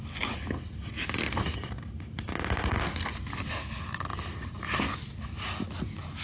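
Paper pages of a picture book being turned and pressed flat by hand: soft rustling and scraping, with one louder, rapid rattling rustle a little before the middle.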